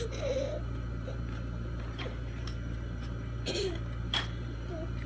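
Steady low hum of room tone, with faint voices in the background and a few soft clicks.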